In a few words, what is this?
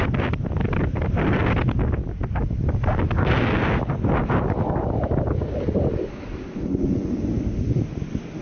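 wind noise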